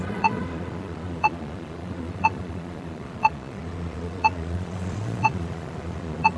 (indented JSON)
{
  "title": "Lexington Ave, New York, NY, USA - Audible Crosswalk Signal, NYC",
  "date": "2022-03-28 11:15:00",
  "description": "Audible crosswalk signal at Lexington Ave, Manhattan.",
  "latitude": "40.75",
  "longitude": "-73.98",
  "altitude": "15",
  "timezone": "America/New_York"
}